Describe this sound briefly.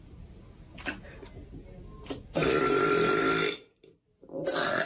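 A woman burping loudly, several separate long burps.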